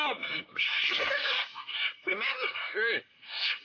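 Chickens squawking and clucking in a series of short, loud calls, mixed with people's voices.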